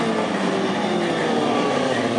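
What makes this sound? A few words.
motorcycle engine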